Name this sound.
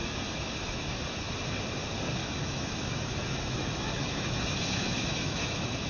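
wind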